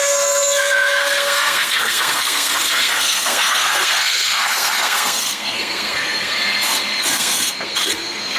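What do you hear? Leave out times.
CNC aluminium-profile machining centre running, with a steady hiss and high steady tones.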